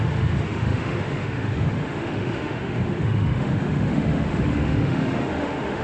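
Steady road noise from a vehicle moving through city traffic: engine and tyre noise with a strong low rumble.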